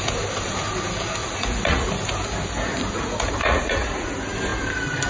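Onions, green chillies and chilli masala sizzling in oil in a clay pot while being stirred with a wooden spatula, the masala frying until fragrant. A few light knocks of the spatula against the pot, one about one and a half seconds in and a quick cluster a little past halfway.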